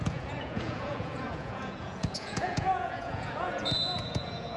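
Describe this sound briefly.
Echoing sports-hall sounds during volleyball play: volleyballs being struck and bouncing on the hard court floor, mixed with players' shouts and calls around the hall.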